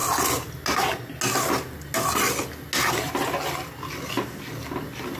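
A metal spoon stirring tomato-cream gravy in an aluminium kadai, scraping and knocking against the pan about once or twice a second.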